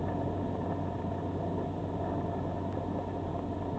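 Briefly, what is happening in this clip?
Steady road and engine noise inside the cabin of a 1998 Honda Civic hatchback at highway speed.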